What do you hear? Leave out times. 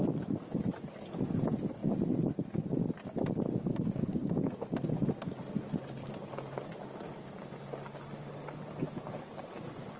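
Nissan Xterra SUV crawling over a rough, rocky dirt road, heard from inside the cabin: a low steady engine hum under bouts of knocking and rattling as the tyres and suspension jolt over rocks.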